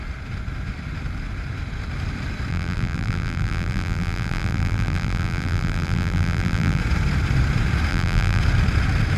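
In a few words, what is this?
motorcycle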